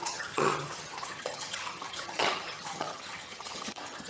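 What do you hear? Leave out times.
Weimaraner puppies chewing and crunching chicken wings: an irregular run of small crunches and clicks.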